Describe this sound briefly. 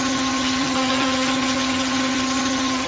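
An end mill in a CNC spindle side-milling 1050 carbon steel.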